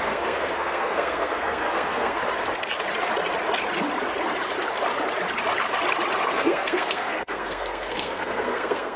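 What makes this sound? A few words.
stream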